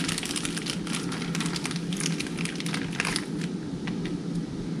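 Small plastic parts bag crinkling and rustling while tiny screws are fished out of it; the crackle dies down about three and a half seconds in.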